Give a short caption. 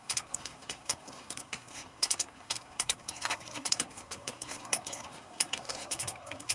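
Eating sounds: snail shells clicking and clinking as they are picked from the plate and eaten by hand, in rapid, irregular clicks.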